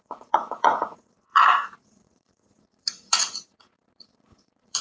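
A plastic spatula and cake rusk clinking and tapping against a glass baking dish in short clusters: a quick run of taps in the first second, the loudest clink about one and a half seconds in, and two more clusters near the middle and the end.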